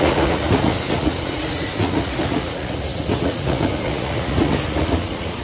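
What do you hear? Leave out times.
NJ Transit commuter train running into the station and passing close along the platform: steady rumble of the passenger cars' wheels on the rails, with faint high wheel squeal.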